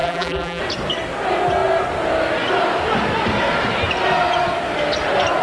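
Arena game sound of a college basketball game: the steady noise of a large crowd, with a basketball bouncing on the hardwood court and a few short squeaks.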